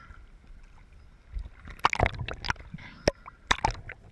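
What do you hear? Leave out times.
Water sloshing, splashing and gurgling as a snorkeler swims, with the microphone passing between the surface and underwater. Many sharp, irregular clicks and knocks run throughout.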